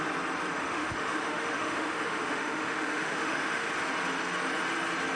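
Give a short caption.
Tortilla production line running: the motors and metal slat-chain conveyors of the dough sheeter and baking oven make a loud, steady machine noise with whining tones.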